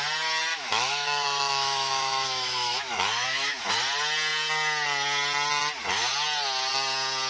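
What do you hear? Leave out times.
Maestro mini two-stroke chainsaw ripping a felled coconut palm log lengthwise, running at full throttle.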